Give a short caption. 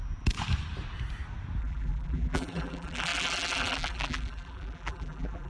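A firework ball shell.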